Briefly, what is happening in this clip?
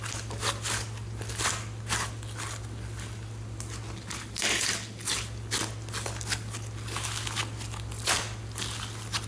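Hands stretching, pulling and folding glossy glitter slime: irregular sticky crackles, pops and tearing sounds, with a few louder snaps.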